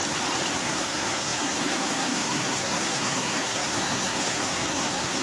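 Steady hiss of rain falling, without any break or thunderclap.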